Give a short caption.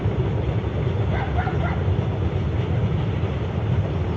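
A freight train of covered boxcars rolling past, a steady rumble of wagons on the rails.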